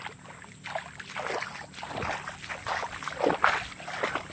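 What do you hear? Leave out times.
Footsteps sloshing and splashing through shallow water and mud at a walking pace, uneven and repeated.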